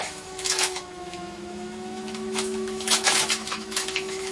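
Plastic packaging and paper crinkling and rustling as they are handled, in bursts of short crackles with a few light clicks.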